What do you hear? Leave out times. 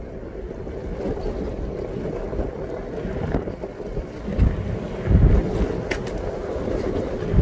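Vehicle driving on a gravel road.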